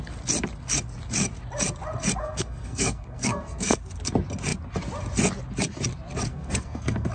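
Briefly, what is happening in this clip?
A knife clicks against a wooden board in quick, uneven taps over a low rumble as green onion stalks are trimmed and stripped.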